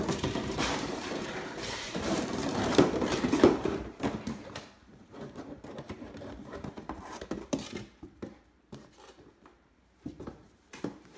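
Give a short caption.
Empty plastic milk jug being chased, bitten and knocked about by a Border Collie puppy.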